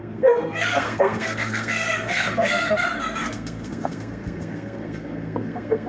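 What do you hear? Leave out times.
Aseel gamefowl, a rooster and a hen, clucking in short repeated calls.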